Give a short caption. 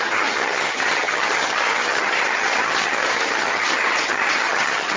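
Audience applauding: dense, steady clapping that neither builds nor dies away.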